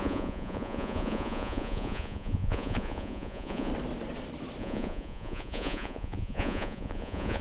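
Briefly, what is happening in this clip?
Mountain bike riding down a rough dirt singletrack: tyres rolling over dirt and stones, with many quick rattles and knocks from the bike over bumps, and wind rumbling on the microphone.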